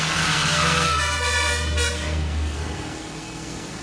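Motorcycle engine running as the bike approaches, with a vehicle horn sounding one steady honk of about two seconds starting about a second in.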